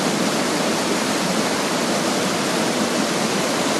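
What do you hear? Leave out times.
Steady rush of water tumbling down rocky mountain cascades and waterfalls.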